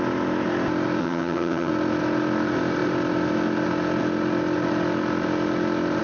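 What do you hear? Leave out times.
Outboard motorboat engines running steadily at cruising speed, with the rush of water from the wake.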